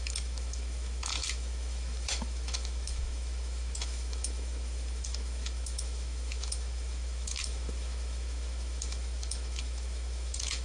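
Scattered, irregular clicks of a computer keyboard and mouse being worked, a few at a time with short gaps, over a steady low electrical hum.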